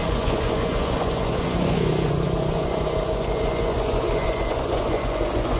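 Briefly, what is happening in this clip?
Diesel engines of motor graders, a Komatsu GD625A and a LiuGong, running steadily under work, with a reversing alarm beeping repeatedly over them.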